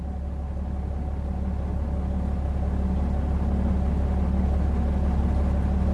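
Vehicle engine and running noise heard from inside the cab: a steady low rumble that slowly grows a little louder.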